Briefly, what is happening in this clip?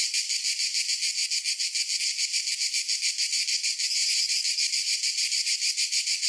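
Cicadas calling in a continuous chorus: a high-pitched buzz that pulses rapidly and evenly without a break.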